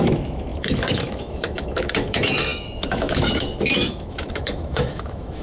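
A string trimmer being lifted into a metal trimmer rack and locked in place: a run of clanks, clicks and rattles of metal on metal, with a brief metallic ringing about two and a half seconds in.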